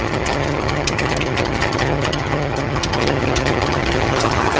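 Heavy rain and hailstones falling on a car's roof and windshield, heard from inside the cabin: a dense, steady patter with many sharp ticks of stones and drops striking the glass.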